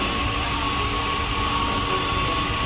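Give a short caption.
Steady background noise of a large warehouse store.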